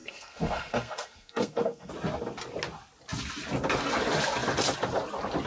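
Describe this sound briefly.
Handling noises on a small fibreglass fishing boat: a series of knocks and clatters.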